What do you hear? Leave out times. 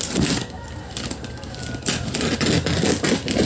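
Plastic courier mailer bag crinkling and rustling as it is handled and cut open with scissors.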